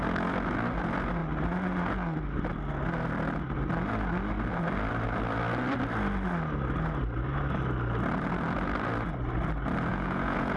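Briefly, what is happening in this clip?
Yamaha dirt bike engine running hard on a trail climb, its pitch rising and falling again and again as the rider works the throttle and gears.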